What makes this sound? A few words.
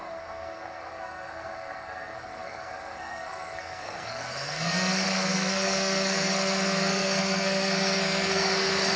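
spindle motor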